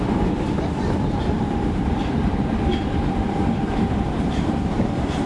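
Osaka Midosuji Line 10 series subway train with IGBT inverter drive running at steady speed: a continuous rumble of wheels on rail with a steady motor hum and scattered faint clicks.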